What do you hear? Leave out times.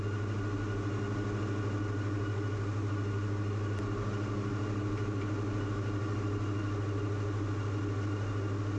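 Diamond DA42's twin Austro AE300 turbodiesel engines and propellers running steadily in flight, heard inside the cockpit as a constant drone with a strong low hum.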